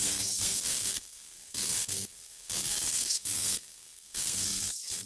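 Static noise effect: loud bursts of hissing static cutting in and out about five times, with a fainter low hum in the gaps.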